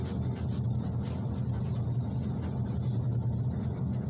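Cabin noise inside a PAZ-32054 bus under way: a steady low engine drone with road noise.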